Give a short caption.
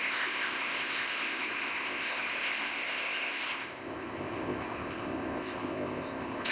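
Long-handled chipping hammer running continuously, its chisel bit breaking up and prying out a sawed-up concrete floor slab.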